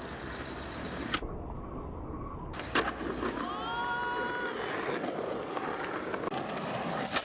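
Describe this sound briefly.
Skateboard wheels rolling over asphalt in a steady rumble, broken several times by sharp clacks of the board's tail popping and the board landing.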